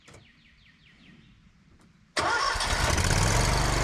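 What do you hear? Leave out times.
John Deere zero-turn mower engine being started.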